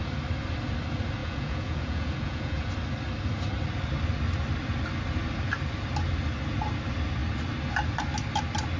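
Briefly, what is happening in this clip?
Kitchen food-preparation sounds over a steady low hum: scattered sharp clicks and clatter of a knife, utensils and a tin can being handled.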